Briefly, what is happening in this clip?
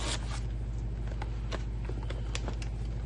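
A mailed package being torn open by hand.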